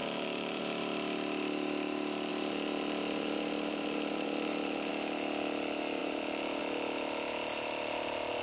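Makita JV001G 40V XGT brushless barrel-grip jigsaw running steadily as its blade saws through a board, then cutting off abruptly near the end when its power button is pressed.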